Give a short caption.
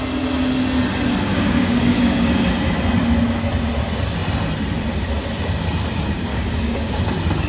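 TGV high-speed trainset passing through the station at moderate speed. Its wheels rumble steadily on the rails, growing louder as it approaches, and a steady high-pitched whine joins in as the cars go by.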